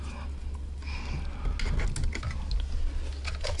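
A few sharp plastic clicks and handling rustle as a cable plug is pushed into a wall socket and a small desk fan is picked up, over a steady low hum.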